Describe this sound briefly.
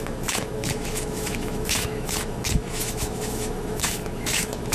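A deck of oracle cards being shuffled by hand: a long run of soft, irregular card flicks and riffles.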